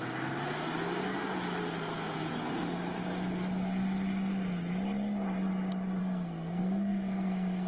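Off-road SUV engine revving hard as it drives through swamp mud. The revs climb over the first second or so, then stay high, rising and dipping repeatedly as the driver works the throttle.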